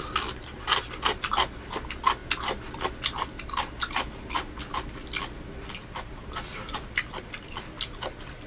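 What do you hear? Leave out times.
A person eating instant ramen: several loud slurps of noodles.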